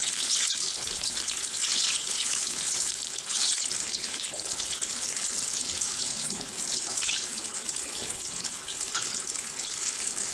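Besan (gram-flour) pakoras deep-frying in hot oil in a kadhai: a steady sizzle with small crackles running through it.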